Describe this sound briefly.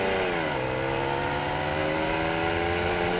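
A 1979 Tomos Bullet A3 moped's 49 cc two-stroke single running ear-damagingly loud at wide throttle.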